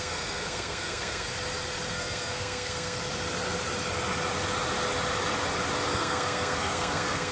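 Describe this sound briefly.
Small DC electric fan spinning up and running.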